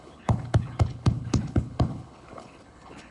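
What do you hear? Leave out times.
A quick run of about seven sharp knocks.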